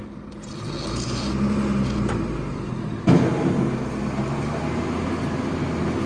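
A steady motor drone builds up about half a second in and runs on. Near the middle comes a single sharp metallic clank as the bolo blade is laid onto the charcoal forge.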